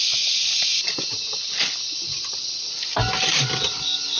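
A steady high insect drone with a faint pulsing whir fades about a second in, leaving faint rustles. A little after three seconds there is a sudden sharp knock with a short ringing tone.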